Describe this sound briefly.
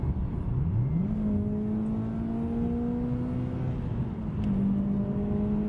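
Subaru Impreza WRX STI's flat-four engine under hard acceleration, heard from inside the cabin over road noise.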